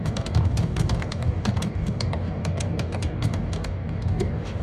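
Fast typing on a computer keyboard: a quick, uneven run of key clicks that thins out near the end.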